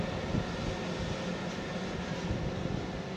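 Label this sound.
freight train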